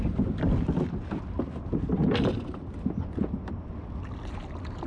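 A hooked bass splashing and thrashing in the water as it is reeled up beside the boat, with uneven sloshing and a loud splash about two seconds in.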